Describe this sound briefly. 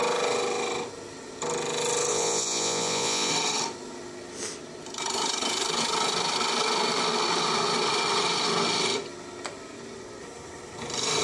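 A turning tool cutting a spinning spindle of pale wood on a wood lathe.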